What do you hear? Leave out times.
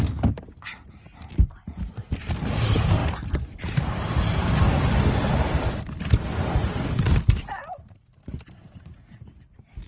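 Cardboard box being wheeled on a hand truck (dolly).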